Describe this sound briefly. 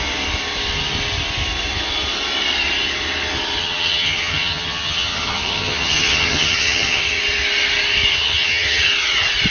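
Ryobi 1600 PSI electric pressure washer running steadily, its motor and pump humming under the hiss of soap foam spraying from the foam cannon attachment.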